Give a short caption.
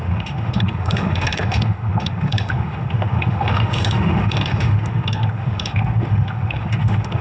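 Fat bike riding on a packed snow trail, heard from a camera mounted on the bike: a steady low rolling rumble from the fat tyres on snow, with many small knocks and rattles over bumps.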